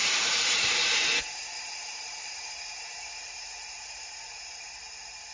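Compressed air released with a hiss. A loud burst lasts just over a second, then drops suddenly to a softer hiss that slowly fades away.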